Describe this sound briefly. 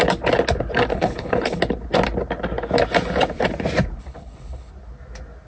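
Hands working small parts and wiring behind a van's dashboard while fitting a USB charger socket and threading on its ring: a run of small clicks, taps and rattles close to the microphone.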